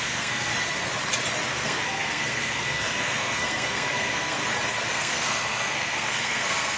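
Steady, even rushing noise at a building fire being fought with a hose stream, with an engine running under it. A faint steady high tone runs through it.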